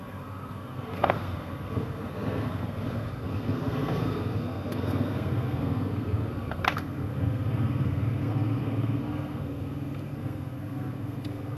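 Steady low rumble like a road vehicle going by, swelling in the middle, with one sharp snip about seven seconds in as a hand cutter cuts a thin jumper wire.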